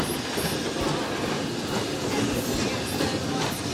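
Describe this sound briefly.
Steam locomotive moving slowly past at close range: a steady rumble with irregular clanks and knocks from its wheels and motion on the rails.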